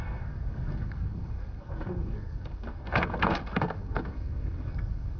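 Wind buffeting the microphone in a steady low rumble, with a quick cluster of splashes about two and a half seconds in as a hooked tarpon thrashes at the kayak's side while being landed.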